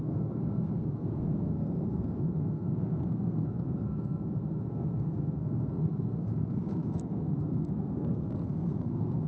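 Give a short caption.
Airbus A330-300 jet engines heard inside the cabin over the wing, spooling up for takeoff.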